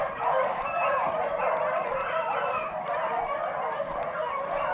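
A pack of beagles baying and yipping, several dogs' voices overlapping without a break.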